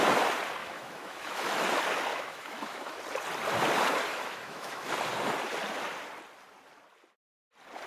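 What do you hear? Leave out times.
Waves washing in.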